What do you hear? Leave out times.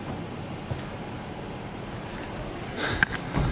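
Steady low hum of a parked Ford Police Interceptor Utility SUV idling.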